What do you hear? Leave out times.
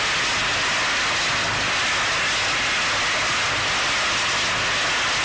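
Ultra T1500 trommel screen processing coal: a loud, steady rattling rush of coal lumps tumbling inside the rotating steel mesh drum, over the machine's running engine.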